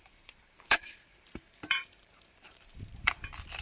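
Firewood being chopped: a sharp, ringing strike about a second in, two lighter knocks soon after, then a stretch of rustling and clattering of wood near the end.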